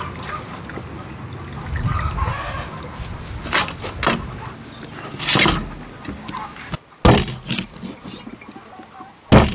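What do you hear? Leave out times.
Soft water sloshing as a fish is rubbed clean in a steel bowl of water.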